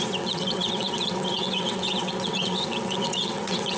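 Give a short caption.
A brood of six-day-old chicks peeping in a constant, overlapping chorus while they feed, with a few sharp clicks and a steady low hum underneath.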